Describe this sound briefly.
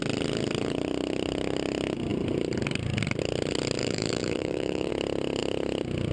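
Small mini-bike engine running hard under race throttle, heard from the rider's helmet camera, easing off briefly several times and coming back up, with a rushing noise on top.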